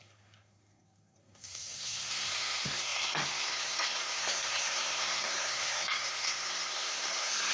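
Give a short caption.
A few spatula knocks against a quiet frying pan.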